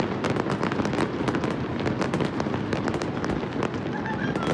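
Dense New Year fireworks display: many shells bursting at once, a continuous rapid crackle of pops over a steady rumble of booms.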